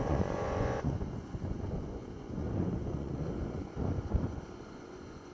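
Minibike engine running at high revs with wind rushing over the microphone; the high engine note drops away about half a second in, leaving a low engine rumble and wind buffeting.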